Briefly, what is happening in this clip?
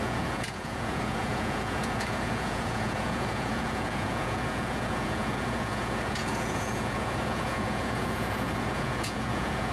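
Steady rushing hum of a kitchen exhaust fan over a stovetop. A few light metallic clicks come from a steel ladle knocking the rim of a steel pan as hot water is scooped over a duck.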